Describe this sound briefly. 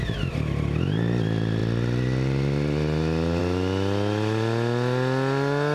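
2012 Triumph Street Triple 675R's 675 cc inline-three, through an aftermarket MASS exhaust, revving up and coming off the throttle again and again while riding. The revs climb and fall repeatedly.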